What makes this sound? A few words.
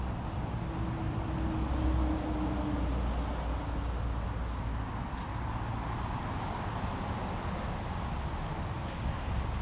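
road traffic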